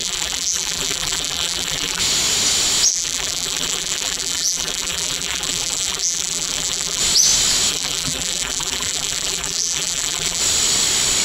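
Steady high-pitched insect drone, with a short, high, falling chirp every one to two seconds.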